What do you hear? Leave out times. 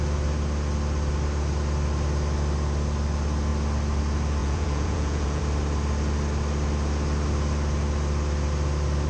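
Steady drone of a Cessna 172M's four-cylinder Lycoming O-320 engine and propeller at constant power, heard inside the cabin, with a deep hum and an even rushing noise of air over the airframe.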